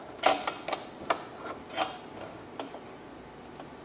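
Irregular metallic clicks and taps from a hand tool working a fastener on a small two-stroke engine. There are about half a dozen in the first three seconds, then it goes quiet.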